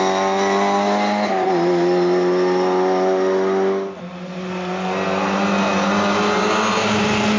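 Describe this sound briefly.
Lada rally car engines revving hard through the gears.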